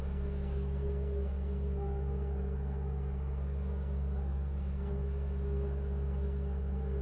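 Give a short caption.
Vehicle engine running at a constant speed: a deep, unchanging drone with a steady higher whine over it.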